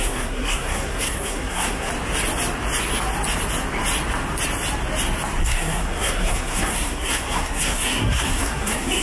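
Footsteps walking on a paved sidewalk, a soft shuffling rhythm of about two steps a second, over low street rumble, with a single dull thump a little past halfway.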